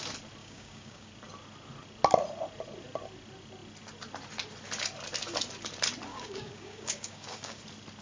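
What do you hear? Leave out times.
Light handling sounds of booster packs and packaging being picked up and moved: scattered soft clicks and crinkles.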